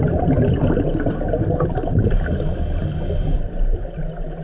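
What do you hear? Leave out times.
Scuba diver breathing through an open-circuit regulator underwater.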